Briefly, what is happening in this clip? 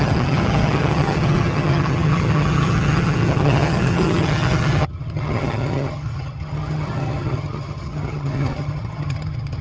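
A small motor vehicle's engine running loudly.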